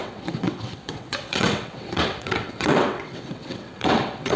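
White plastic packing straps being cut and pulled off a cardboard box: a string of sharp snaps and short scraping rustles, about seven of them.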